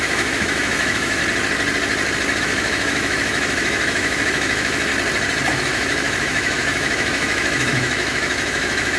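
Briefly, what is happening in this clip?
Fiat 640 tractor's diesel engine running steadily, turning the PTO shaft that drives a Ceccato hydraulic log splitter.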